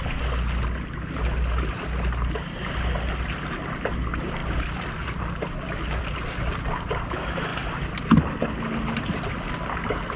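Small fishing boat on a lake: water lapping and trickling at the hull over a steady low rumble, with scattered small ticks and a single knock about eight seconds in.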